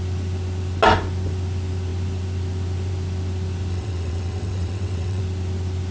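A single sharp click or knock about half a second in, over a steady low electrical hum.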